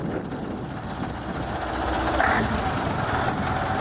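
Scania 142M V8 diesel truck idling with a steady low rumble, with two short hisses, one about halfway through and one at the end.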